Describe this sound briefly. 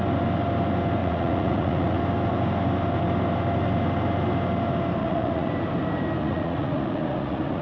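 Alsthom diesel-electric locomotive with an MTU engine running loud with a steady hum and whine.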